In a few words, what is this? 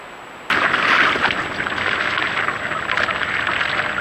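duck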